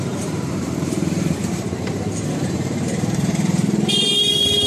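A motorcycle engine running steadily with a low pulsing rumble, and a vehicle horn sounding once for about a second, about four seconds in.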